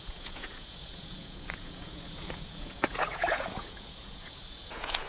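Steady high-pitched drone of insects singing. It thins to a single higher whine about four and a half seconds in. There are a few faint clicks and a short rustle about three seconds in.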